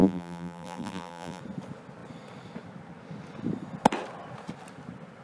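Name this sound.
catcher's mitt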